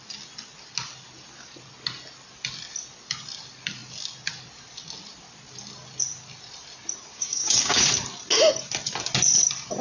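A cat scrambling up onto a window sill through slatted window blinds: faint scattered ticks, then, about seven and a half seconds in, a louder rattling clatter with several sharp knocks.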